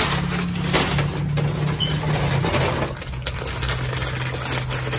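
Tissue paper crinkling and rustling in irregular crackles as a paper-wrapped porcelain teacup is unwrapped by hand, over a low steady hum.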